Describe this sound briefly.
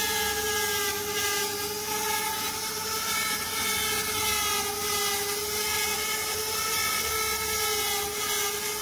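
CNC router spindle whining steadily as its bit carves into a wooden panel, one high tone with overtones over a hiss of cutting noise, the pitch wavering slightly.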